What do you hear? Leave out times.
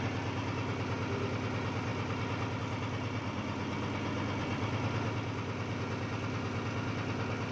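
Old backhoe's diesel engine running steadily, heard from the cab.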